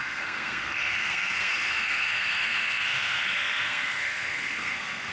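Model freight train rolling past on the layout's track: a steady rushing hiss of wheels and motor that suddenly gets louder about a second in, then slowly fades over the last seconds.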